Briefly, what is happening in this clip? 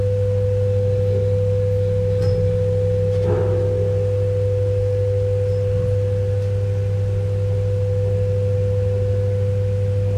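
A steady pure tone at one unchanging pitch, held without a break over a low steady hum.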